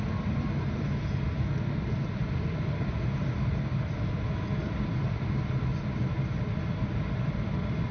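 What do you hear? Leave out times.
Cabin noise of a Boeing 777-300ER descending on approach, at a window seat over the wing: a steady low rumble of airflow and GE90-115B engines with faint steady whining tones.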